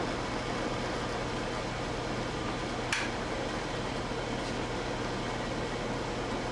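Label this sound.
milling machine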